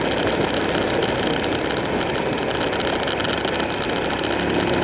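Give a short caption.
Motorcycle riding at speed: steady wind rush and road noise.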